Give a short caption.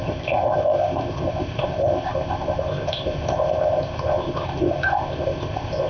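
Aquarium water bubbling and gurgling steadily, with small pops of bursting bubbles and a steady low hum underneath.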